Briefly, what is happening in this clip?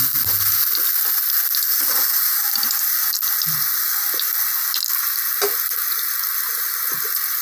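Hot oil sizzling and crackling in a kadai around battered bottle gourd slices frying in buckwheat-flour batter; the sizzle slowly dies down.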